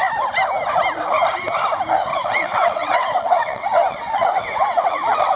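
A group of chimpanzees calling together: many short rising-and-falling calls overlapping in a dense, steady chorus.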